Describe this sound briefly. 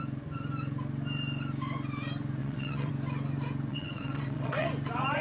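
Open-air cricket ground ambience: a steady low hum under distant voices and scattered short high chirps.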